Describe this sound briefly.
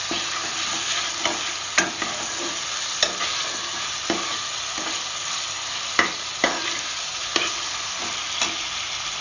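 Chopped tomatoes and onions sizzling in oil in an aluminium pressure cooker, frying down until soft, with a steady hiss. A metal spatula stirs and scrapes the pot, giving sharp clinks now and then.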